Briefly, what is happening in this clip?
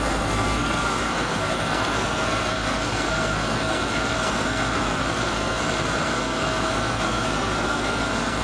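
Carrier Gemini split-system outdoor unit running, its two three-blade fans turning: a steady whir of moving air and motor hum with a few steady whining tones.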